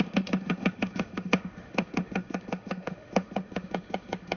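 Knife slicing a cucumber into rounds, each stroke knocking on a small wooden cutting board: a fast, even tapping of about six strokes a second, with a short pause about one and a half seconds in.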